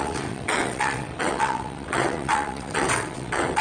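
Table tennis rally: a plastic ball clicking off paddles and the tabletop in a string of sharp tocks, about two or three a second at an uneven pace, each with a short hollow ring.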